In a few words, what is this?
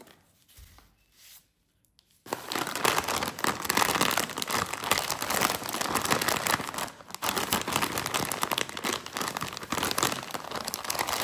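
snack wrapper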